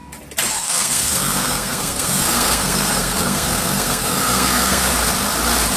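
Turbocharged Mitsubishi 4G93 four-cylinder engine starting suddenly about half a second in, then idling steadily. It runs on 800cc injectors that its ECU has not been tuned for, way too much for the stock setup.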